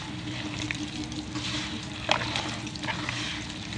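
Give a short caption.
A hand squishing and kneading raw chicken in a wet, floury marinade of egg, spice pastes and vinegar.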